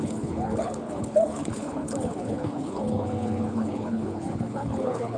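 Hoofbeats of a pair of carriage horses moving fast over turf, with people's voices in the background.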